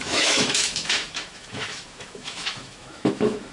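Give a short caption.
A cardboard shoe box being handled and set down on a desk.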